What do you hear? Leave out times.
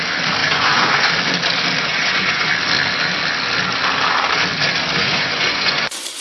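Battery-powered Trackmaster toy train engines running on plastic track: a steady whirring of small motors and gearboxes with wheel clatter, swelling and fading as the engines pass.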